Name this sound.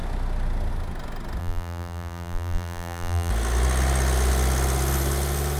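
car engine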